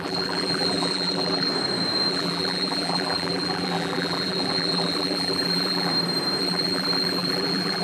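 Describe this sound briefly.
Toronto Rocket subway car running on the track, heard from inside the car.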